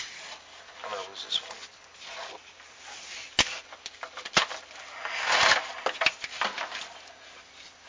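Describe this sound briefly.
Chimney inspection camera scraping and rubbing along the creosote-coated flue wall as it is lowered.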